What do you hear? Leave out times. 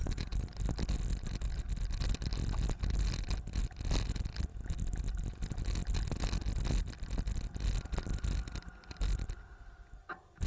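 Heavy rumbling noise and rapid crackles of wind and handling on a small camera's microphone, with brushing of leaves and grass as it is carried through vegetation.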